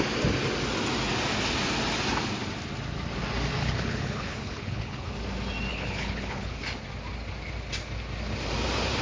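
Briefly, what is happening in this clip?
Diesel engines of heavy construction machinery, dump trucks and a bulldozer, running, in several short clips cut together.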